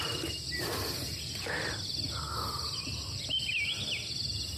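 Insects chirring steadily in a high, fast pulsing drone, with a few short bird chirps about three and a half seconds in.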